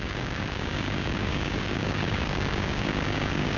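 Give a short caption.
Faulty recording audio.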